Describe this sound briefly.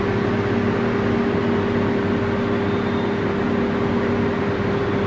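Anchor Grestar 225 mm table fan running: a steady rush of air with a steady low tone beneath it. The motor itself is quiet; the sound is the airflow striking the fan's plastic grille.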